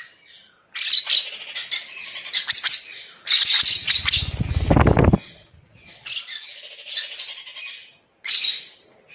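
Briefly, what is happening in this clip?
Small pet parrots chirping in quick, high-pitched bursts.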